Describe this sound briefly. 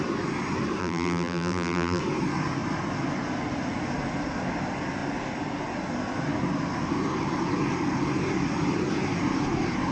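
Propane shrink-wrap heat gun burning steadily, a continuous rushing flame noise as it heats and shrinks the plastic boat cover.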